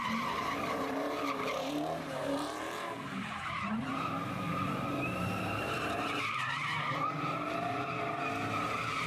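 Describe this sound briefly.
Dodge Charger doing donuts: the engine revs up and down over and over while the rear tyres squeal continuously against the pavement.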